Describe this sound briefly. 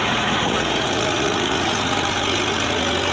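Massey Ferguson 240 tractor's three-cylinder diesel engine running steadily under load as it pulls a heavily loaded sugarcane trolley.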